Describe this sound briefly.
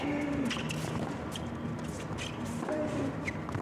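Tennis rally on a hard court.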